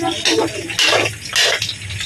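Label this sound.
wok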